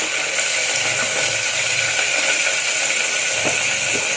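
Chopped onions sizzling in hot oil in the base of a pressure cooker, a steady frying hiss.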